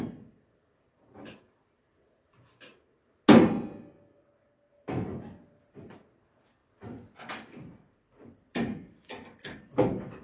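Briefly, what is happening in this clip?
Steel inner wheel-arch tub panel being offered up by hand and held with locking welding clamps: irregular metal knocks, clatters and clicks with short pauses between. Two sharper knocks stand out.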